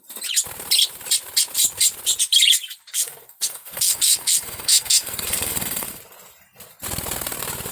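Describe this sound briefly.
Male budgerigar warbling: fast runs of scratchy chirps and clicks broken by short pauses.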